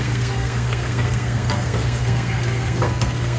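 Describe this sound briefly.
Fish, onions and green peppers sizzling steadily in a frying pan, under a steady low hum.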